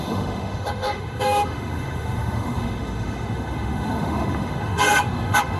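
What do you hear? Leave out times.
Car horns honking from passing traffic.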